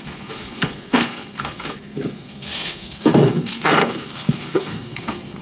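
A wet Chosera 3000 finishing waterstone being handled in its base, with irregular scraping and knocking, then a steel knife blade starting to stroke across the stone near the end. The loudest knocks and scrapes come about two and a half to three and a half seconds in.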